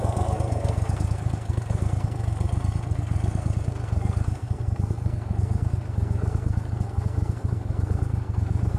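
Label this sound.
boat motor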